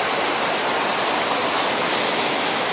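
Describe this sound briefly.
Steady rushing of falling water from Horsetail Falls, an even hiss that doesn't break or change.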